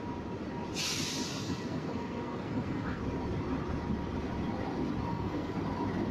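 Two GE CC206 diesel-electric locomotives running light through a station, their engines and wheels rumbling steadily as they approach, with a short burst of hiss about half a second in. The horn begins to sound right at the end.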